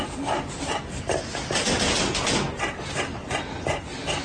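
Chow Chow panting softly in an even rhythm, about three breaths a second, with a brief rustle of a hand rubbing its fur about two seconds in.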